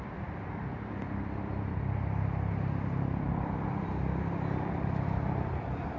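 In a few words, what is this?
engine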